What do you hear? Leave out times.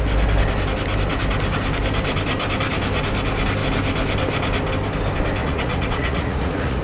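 Felt-tip marker rubbing back and forth on notebook paper as daisy petals are coloured in blue, a steady rubbing with a few small clicks.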